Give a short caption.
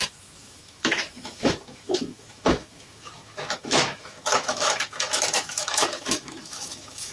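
Handling of a clear plastic storage case and the card-and-cellophane packs of craft embellishments inside it: scattered plastic clicks, taps and rustles.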